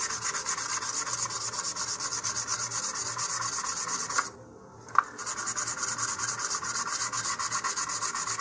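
Fine sandpaper being rubbed by hand over a polystyrene model-rocket nose cone in quick, even back-and-forth strokes, taking down the moulding ridges and roughening the surface so paint will adhere. The sanding stops briefly a little under halfway through, with a single click, then resumes and stops again near the end.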